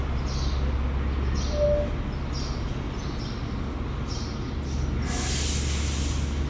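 Milking parlor machinery running: a steady low hum from the vacuum system, with soft rhythmic hisses about once a second from the milking units' pulsators. About five seconds in, a louder hiss of air lasts a little over a second.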